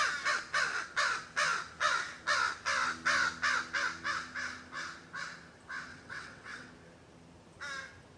Montreal: Cimitiere de Notre-Dame-des-Neiges - Cimitiere de Notre-Dame-des-Neiges
equipment used: Nagra Ares MII
Crows in the cemetry
QC, Canada, 24 July 2008, 16:18